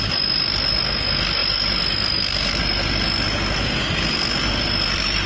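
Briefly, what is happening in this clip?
Rice combine harvester's engine running steadily as the machine drives slowly along the field, with a steady high whine over the low rumble.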